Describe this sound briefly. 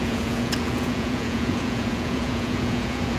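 Restaurant room noise: a steady hum and rush.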